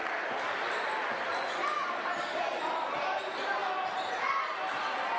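A basketball dribbling on a hardwood gym floor during play, over the steady chatter of players and spectators in the gym.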